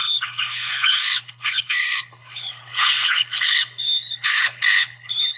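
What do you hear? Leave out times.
A flock of common grackles calling together: many overlapping squeaky, grating calls with a few short rising squeaks.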